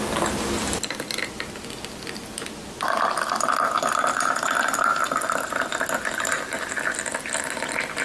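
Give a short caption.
Thick blended apple, beet and carrot juice poured in a steady stream into a glass, splashing and bubbling with small crackles into the juice already in it.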